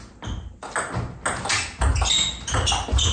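Table tennis rally: the ball clicking sharply off bats and table in quick succession, some hits with a short high ping. Low thuds from the players' footwork on the floor run underneath, heaviest in the second half.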